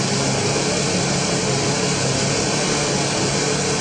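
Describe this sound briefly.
Turbocharged four-rotor Mazda rotary engine running on an engine dyno, holding a steady speed.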